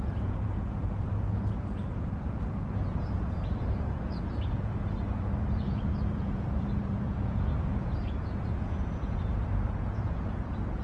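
Steady low rumble of distant traffic with a faint hum, and scattered short, high chirps of small birds.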